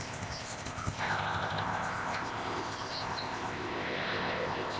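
Outdoor ambience: small birds chirping, with one quick trill, over a steady background hiss that grows a little louder about a second in.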